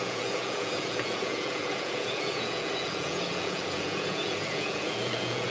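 Steady background noise with a low hum; no single event stands out.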